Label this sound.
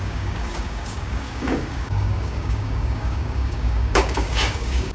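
tandoor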